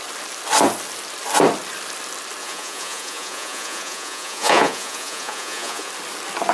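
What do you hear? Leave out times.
A chef's knife slicing carrots into rounds on a plastic cutting board.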